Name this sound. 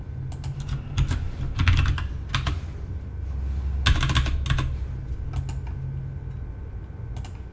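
keyboard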